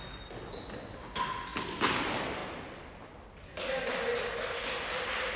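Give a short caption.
Real tennis rally in an enclosed court.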